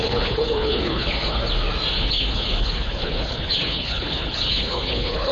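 Birds chirping over outdoor street ambience: a few short, high, falling chirps, each about a second and a half apart.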